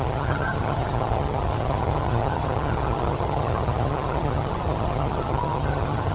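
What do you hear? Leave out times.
Canada geese in flight, a few scattered honks heard faintly over a steady low rumble.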